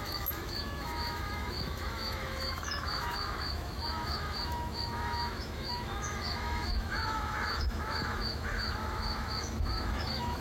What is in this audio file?
Soundscapes > Nature
Wind in elm trees, Patrick playing violin, woodpecker, crows 06/09/2024
Wind in elm trees, Patrick playing violin, woodpecker, crows
crows, rural, violin, wind, woodpecker